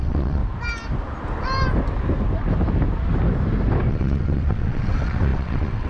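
Strong wind buffeting the microphone, with two short gull calls about a second in and again just under a second later.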